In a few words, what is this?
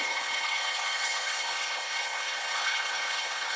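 lathe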